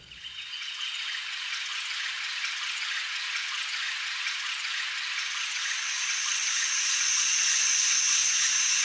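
Soft, even hiss like rain or running water, slowly growing louder, with a faint high steady tone joining it about halfway through.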